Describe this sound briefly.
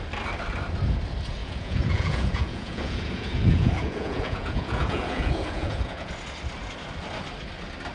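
Covered hopper cars of a freight train rolling past, their wheels thumping and clicking over the rail joints at irregular intervals over a steady low rumble.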